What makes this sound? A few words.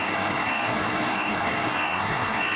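reversing beeper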